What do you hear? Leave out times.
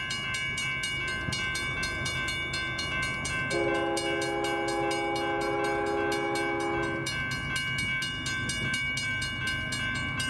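Grain hopper cars rolling past with a steady rumble and the clickety-clack of wheels over the rail, with a steady high whine above it. A diesel locomotive horn ahead of the train sounds the grade-crossing signal.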